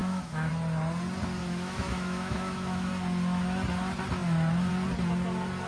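Off-road pickup truck's engine held at high, steady revs as it claws through mud, the pitch dipping briefly a couple of times, with a few knocks from the truck.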